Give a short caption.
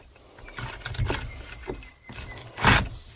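Irregular clicks, clinks and rustles of a steel saw chain and gloved hands handling it as the chain is fitted back around a DeWalt 20V chainsaw's bar and sprocket.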